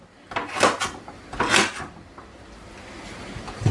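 Kitchen knife chopping through carrot onto a cutting board: two sharp knocks about a second apart, then a dull thump near the end.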